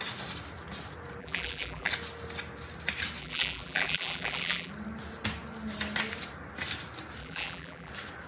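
Kitchen knife slicing raw chicken breast into cubes on a plastic cutting board, the blade tapping the board irregularly. There are two sharper knocks, one about halfway through and one near the end.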